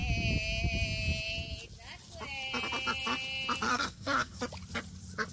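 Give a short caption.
Silver Appleyard ducks quacking and chattering as the flock moves.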